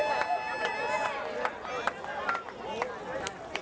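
Crowd of voices chattering around the stage, broken by scattered sharp clicks. A steady high-pitched tone is held through about the first second, then stops.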